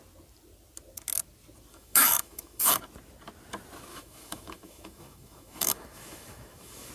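Four short, sharp rasping scrapes from hands at work on the garland wiring and its plastic fittings. The loudest and longest comes a little over two seconds in; the others are single quick strokes.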